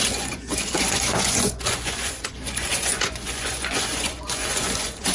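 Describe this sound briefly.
Clear plastic bags crinkling and rustling as hands rummage through loose costume jewelry, with irregular small clicks and clinks of beads and metal pieces.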